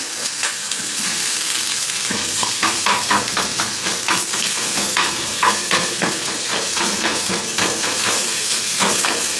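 Chopped onions sizzling in a little oil in a frying pan on a full gas flame, with repeated clicks and scrapes of a wooden spoon as they are stirred and broken up.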